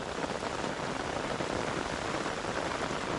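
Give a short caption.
Heavy rain pouring steadily onto the river surface, a dense even hiss of drops that starts suddenly.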